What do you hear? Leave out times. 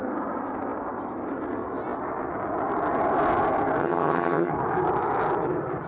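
F-15J fighter jet's twin afterburning turbofan engines passing overhead.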